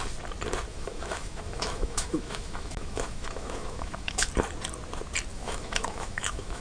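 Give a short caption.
Pani puri being eaten: crisp, hollow, water-filled puri shells crunching and being chewed, with many sharp crunches throughout.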